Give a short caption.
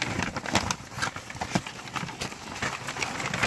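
Sheets of thin kite paper rustling and crinkling as stacks are lifted and shuffled by hand.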